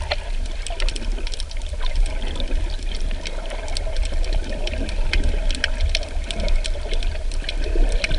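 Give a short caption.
Muffled underwater ambience picked up by a submerged camera: a steady low rumble with many scattered sharp clicks.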